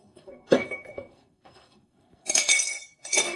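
Glazed stoneware pottery being handled against kiln stilts and furniture: a sharp clink about half a second in, then two louder ringing clinks near the end as the fired ware knocks and scrapes on ceramic.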